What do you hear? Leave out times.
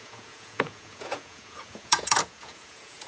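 Rough-cut siding boards being fastened.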